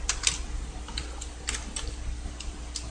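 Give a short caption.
Computer keyboard typing: about a dozen irregular, scattered keystrokes.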